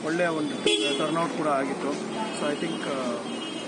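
A man speaking into interview microphones, with a sharp click about a second in and faint steady high tones from traffic in the background.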